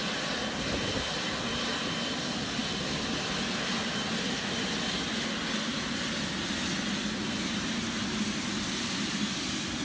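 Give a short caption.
Boeing 777's GE90 turbofan engines running at idle thrust as the airliner taxis slowly past: a steady, loud jet rush with a low hum.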